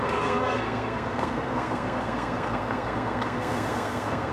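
A tour coach's diesel engine running close by, a steady low drone with street noise. A brief high whine sounds about half a second in, and a short hiss comes near the end.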